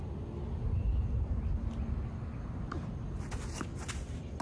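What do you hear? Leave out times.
Tennis ball struck by rackets during a rally on a hard court: sharp pops at irregular intervals.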